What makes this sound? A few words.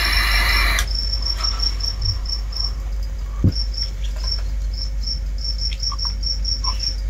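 cricket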